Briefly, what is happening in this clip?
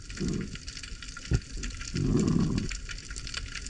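Muffled water sloshing and gurgling around a swimming spearfisher, with scattered knocks and bumps.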